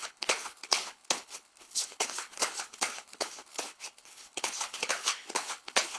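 A deck of tarot cards shuffled by hand: a continuous run of quick, irregular papery riffles and taps.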